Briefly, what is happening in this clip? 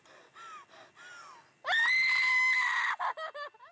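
A woman screaming in terror.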